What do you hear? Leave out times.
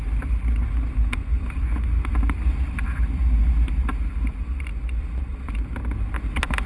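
Airflow over a hang glider in flight buffeting the glider-mounted camera's microphone: a steady low rumbling rush of wind.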